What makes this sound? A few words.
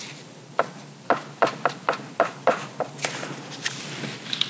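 sponge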